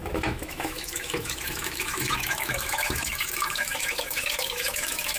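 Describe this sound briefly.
Water pouring into a plastic tub in two long, steady pours.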